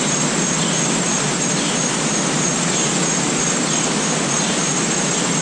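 Crickets chirping: a high, pulsed note repeating about twice a second over a steady background hiss of the swamp.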